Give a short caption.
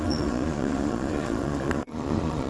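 Steady low rumble of a Viking Line cruise ferry under way, heard on board.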